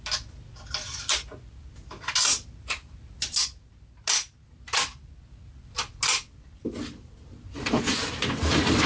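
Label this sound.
rifle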